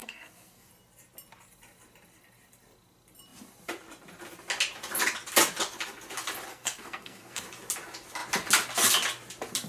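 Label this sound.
glass lamp shade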